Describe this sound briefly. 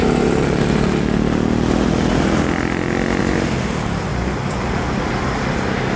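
Motor traffic running along the road, with steady engine and tyre noise.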